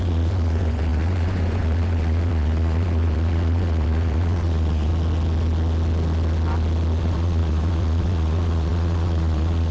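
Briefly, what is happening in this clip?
Cessna 172's piston engine and propeller running steadily in flight, heard from inside the cabin as a loud, even low hum that does not change.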